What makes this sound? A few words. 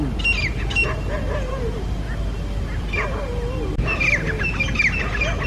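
francolin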